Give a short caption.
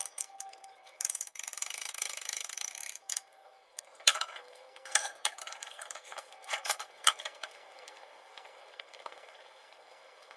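Steel parts being handled and fitted together: scattered clanks, knocks and clinks as machined end plates and a steel shaft go into a steel conveyor roller tube, with two longer grating sounds.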